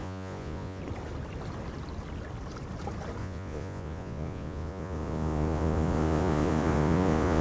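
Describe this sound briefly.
Ocean surf: waves breaking and washing up the beach in a steady rush that swells and eases.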